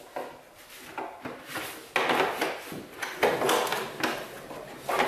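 Metal hand tools clattering and scraping as they are picked up and moved about on a wooden chair seat: a run of irregular knocks and rattles, busiest in the second half.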